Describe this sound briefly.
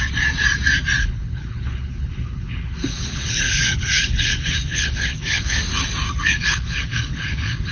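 Kitchen knife blade stroked rapidly back and forth on a whetstone, an even rhythmic scraping, while a factory edge is finish-sharpened.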